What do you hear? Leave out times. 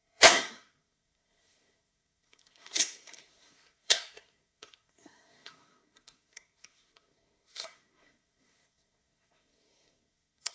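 Cobra System R9 pistol crossbow shot.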